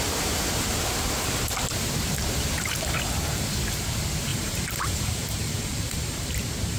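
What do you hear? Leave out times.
Water trickling and splashing lightly as vegetables are rinsed by hand in a shallow stream.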